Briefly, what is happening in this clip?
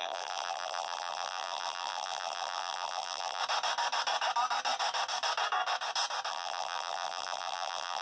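Spirit box sweeping radio frequencies.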